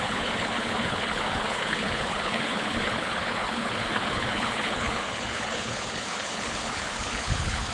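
Wind buffeting the microphone outdoors: a steady rush with an uneven low rumble beneath it.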